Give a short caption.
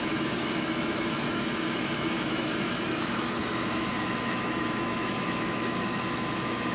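Steady hum of an aquarium filter pump moving water.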